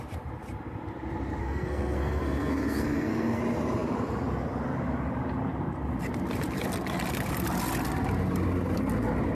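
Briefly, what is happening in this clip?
Outdoor background noise.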